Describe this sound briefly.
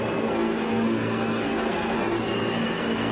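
R46 subway train pulling out of the station.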